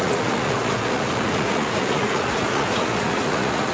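Steady background noise: an even hiss with a faint low hum underneath, unchanging throughout.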